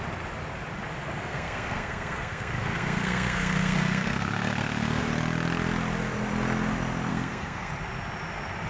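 Road traffic passing. A vehicle's engine drone grows louder from about two and a half seconds in, peaks, and fades by about seven and a half seconds in as the vehicle goes by close.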